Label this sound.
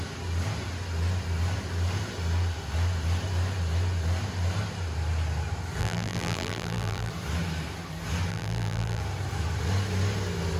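car engine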